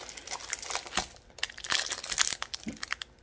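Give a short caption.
Irregular crinkling and rustling as a rolled diamond painting canvas and its paper wrapping are handled and unrolled by hand, with a couple of brief pauses.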